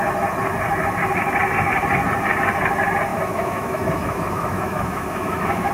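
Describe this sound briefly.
Twin ALCo diesel-electric locomotives heard from a distance at the head of a receding passenger train, working under throttle as they pull away. A steady engine rumble with a faint steady whine over it.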